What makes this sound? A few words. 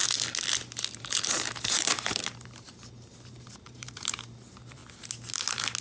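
card pack wrapper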